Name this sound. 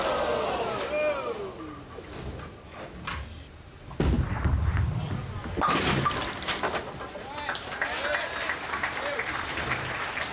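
bowling pins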